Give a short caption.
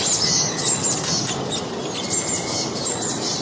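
Small garden songbirds chirping and singing, many short high chirps and trills one after another over steady outdoor background noise.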